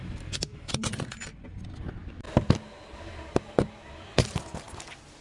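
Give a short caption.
A car tyre rolling slowly over objects and crushing them, over a low steady engine rumble.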